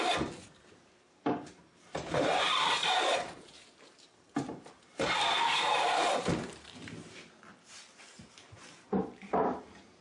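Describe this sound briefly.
Restored vintage Stanley hand plane shaving the edge of a 5/4 board: three long strokes, each a rasping hiss as the sharp blade lifts a long continuous curled shaving.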